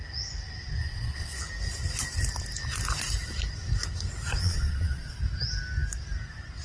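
Young macaque biting and chewing soft ripe fruit: wet tearing and smacking clicks, densest in the middle, over steady insect trilling with short repeating chirps.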